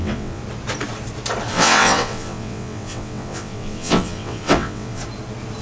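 Handling noise of tools being put away and brought out: scattered knocks, a louder clatter about one and a half seconds in, then a hard plastic tool case set down on a wooden table with a couple of sharp knocks.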